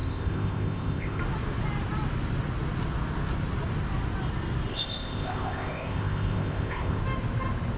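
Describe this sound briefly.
Busy street traffic of motorbikes, scooters and cars passing with a steady engine rumble, broken by short horn toots.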